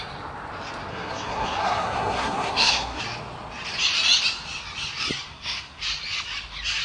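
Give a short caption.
A flock of mitred parrots squawking.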